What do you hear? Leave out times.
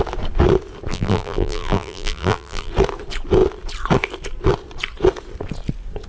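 Crushed ice being bitten and chewed: a dense, continuous stream of crisp crunches with no pauses.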